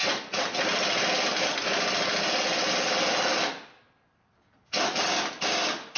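Snap-on pneumatic impact wrench hammering a half-inch bolt tight on a rear track bar axle bracket: one long run of nearly four seconds, then, after a pause, three short bursts.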